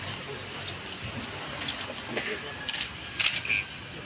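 Camera shutters clicking several times in the second half, a few quick clicks about half a second apart, over low voices in the room.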